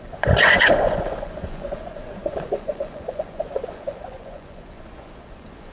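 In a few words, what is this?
bubbles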